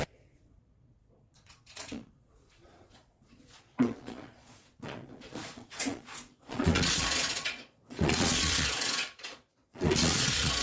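50cc mini chopper engine kicked over, firing and running for about a second at a time, three times in the second half, on a little fuel put straight into the engine with the filthy carburettor bypassed. Before that, quiet handling with a sharp knock about three and a half seconds in.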